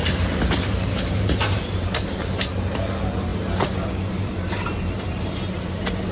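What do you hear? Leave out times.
Sharp clicks and taps of a metal spatula on a flat griddle as parathas are turned and stacked, over a steady low hum from the stall.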